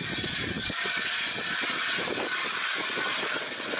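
Hand-cranked ice auger drilling through pond ice: the blades cut with a continuous, gritty scraping and crunching as the handle is turned.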